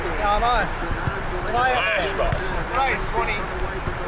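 Voices shouting and calling across a football ground during open play, with one sharp thump about two and a half seconds in.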